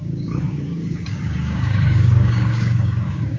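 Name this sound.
vehicle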